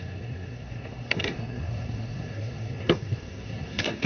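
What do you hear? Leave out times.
A few light metallic clicks and clinks from a wrench and battery terminal clamp as a car battery's terminal is loosened and pulled off.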